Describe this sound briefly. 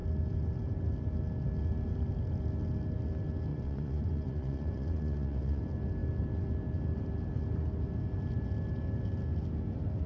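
Airbus A319 airliner in motion: steady low noise from its jet engines and the rushing air, with a few steady whining tones above it.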